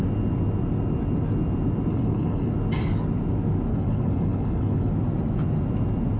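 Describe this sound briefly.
Steady roar inside the cabin of an Airbus A350-900 in flight, heard from a window seat beside the wing: the noise of its Rolls-Royce Trent XWB engine and the airflow, with faint steady whines on top.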